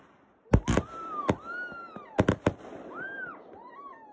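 Consumer fireworks going off: a run of sharp bangs, a pair about a second in, one more a moment later, then a quick cluster of four near the middle, over a crackling hiss. Several high tones rise and fall in pitch between the bangs.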